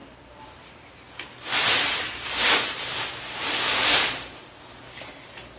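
Oxford fabric rustling as it is handled and pulled from the pile, in three swells of hissing noise in the middle.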